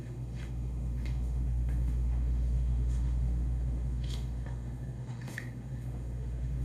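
Soft squishes and small clicks of a person eating rice and fish curry with the fingers and chewing, scattered and faint, over a steady low hum that slowly swells and fades.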